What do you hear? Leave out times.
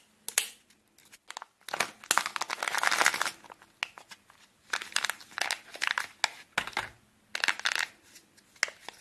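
Fingers handling a Kinder Joy plastic egg: sharp clicks and taps on the hard plastic shell, rapid runs of ticking, and several bursts of crinkling.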